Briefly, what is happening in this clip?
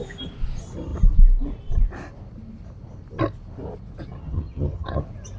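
Piglets rooting and calling: short, irregular grunts.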